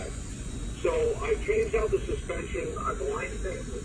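Speech only: a voice talking, with a short pause near the start.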